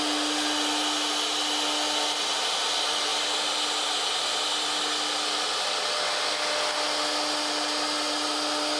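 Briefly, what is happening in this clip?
Three-spindle CNC wood router cutting grooves in a wood panel: a spindle motor's steady whine that dips briefly now and then, over the dense hiss of the bit cutting.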